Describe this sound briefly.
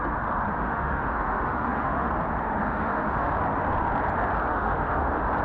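Steady noise of road traffic, cars driving past on a multi-lane road.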